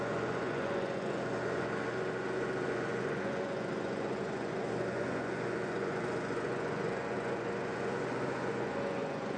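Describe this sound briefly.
A boat engine idling with a steady, even drone.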